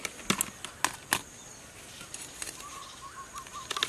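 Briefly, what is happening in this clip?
Crabs and metal tongs clicking and knocking against a plastic jar, a run of sharp separate clacks.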